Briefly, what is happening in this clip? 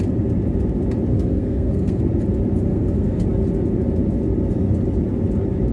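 Airbus A320-family jet airliner on its takeoff roll, heard from inside the cabin: the engines at takeoff thrust together with the rumble of the wheels on the runway.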